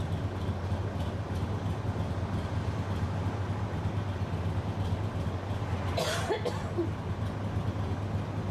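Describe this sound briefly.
Warsaw tram in motion: a steady low rumble of the wheels and running gear on the rails.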